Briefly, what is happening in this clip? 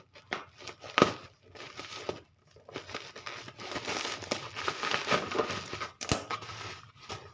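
Black plastic parcel wrapping crinkling and tearing as it is cut open with scissors and pulled off a box, in irregular spurts with a few sharp clicks.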